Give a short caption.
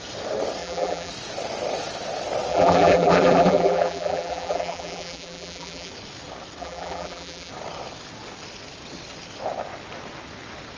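Water jet from a hose nozzle spraying hard across a dock deck, a steady hiss.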